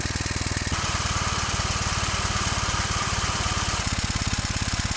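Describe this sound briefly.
Homemade steam engine running unloaded, its generators switched off, with a fast, steady beat of exhaust and mechanical clatter; it is being left to run in its newly rebuilt parts.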